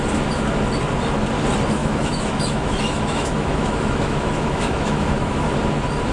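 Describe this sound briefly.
Cabin noise of a Hino RK diesel coach cruising at highway speed: a steady engine drone mixed with road and tyre rumble. A faint steady whine and scattered light rattles sit over it.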